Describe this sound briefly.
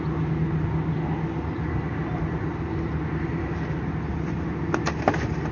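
Steady low mechanical hum, like a motor running in the background.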